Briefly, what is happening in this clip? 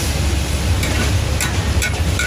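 Egg noodles, rice vermicelli and bean sprouts sizzling in a wok over a gas burner, with a steady low rumble under the frying. A metal ladle clicks and scrapes against the wok again and again as the noodles are stirred.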